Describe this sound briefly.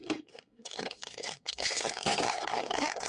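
Foil wrapper of an Upper Deck Series 2 hockey card pack crinkling and tearing as it is ripped open by hand. A few light clicks of cards being handled come first.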